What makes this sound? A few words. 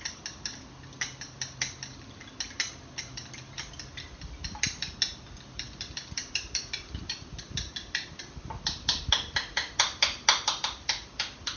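chopsticks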